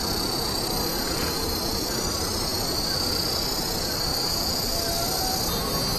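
Steady, high-pitched chorus of insects shrilling; the mix of pitches shifts slightly near the end.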